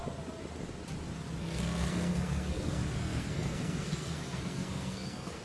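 Road traffic: a motor vehicle's engine and tyres passing close by, growing louder about one and a half seconds in and easing off near the end.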